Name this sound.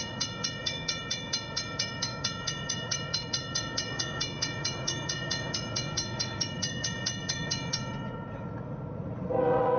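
train horn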